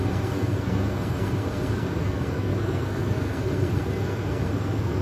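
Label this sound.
appliance hum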